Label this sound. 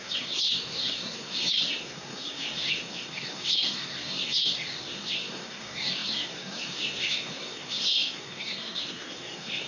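bird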